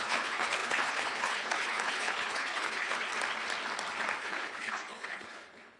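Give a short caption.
Audience applauding.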